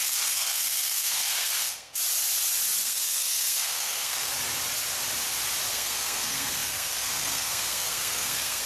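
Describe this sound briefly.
Compressed-air paint spray gun hissing as silver metallic base coat is blended onto panels. Long passes with the trigger held are broken by a few short pauses.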